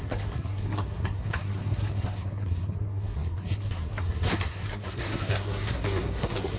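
Steady low hum inside a descending Fujitec passenger lift car, with a few faint knocks and rattles.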